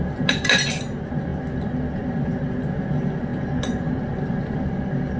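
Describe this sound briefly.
Metal knife and spoon tapping and scraping against a ceramic bowl in scattered clinks.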